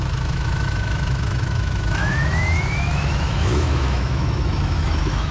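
Off-road vehicle engine running under a heavy, steady low rumble, with a thin whine that holds one pitch and then climbs steadily about two seconds in.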